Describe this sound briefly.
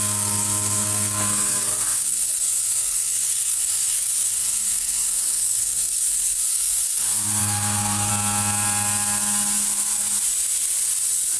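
Kennametal tangential shoulder mill roughing 4140 steel in a CNC machining centre: a steady humming cutting tone with several overtones over a constant high hiss.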